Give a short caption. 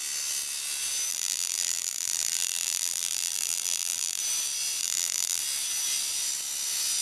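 Angle grinder with a cutoff wheel spinning up and cutting through the welds of a microwave oven transformer's steel frame.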